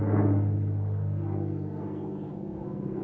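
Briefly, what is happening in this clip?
Light propeller airplane's piston engine running steadily.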